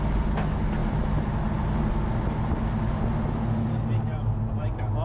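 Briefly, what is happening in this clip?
A Peterbilt semi truck's diesel engine cruising at a steady low drone with road noise, heard from inside the cab, with a faint wavering high whine for much of the time.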